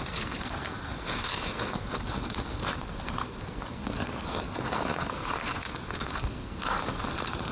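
Dry fallen chestnut leaves and leaf litter crackling and rustling as a hand pushes them aside, in scattered short crackles, the loudest about five seconds in and again near seven seconds.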